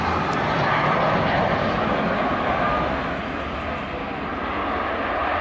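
Turbofan engines of a KLM Cityhopper Embraer jet airliner landing, a continuous jet rush that slowly gets quieter as the aircraft flares over the runway.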